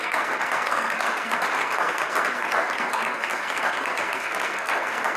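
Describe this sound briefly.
Audience applauding after the final piece.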